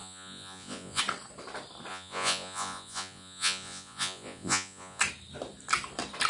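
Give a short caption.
A person biting and chewing cooked chicken pieces.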